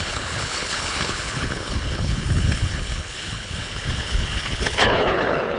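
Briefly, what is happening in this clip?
Oxy-fuel cutting torch cutting steel in a circle-cutting jig, a steady hissing jet.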